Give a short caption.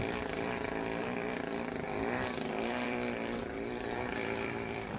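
Engine and propeller of a radio-controlled model Yak aerobatic plane in flight. The note rises and falls in pitch in long sweeps as it manoeuvres overhead.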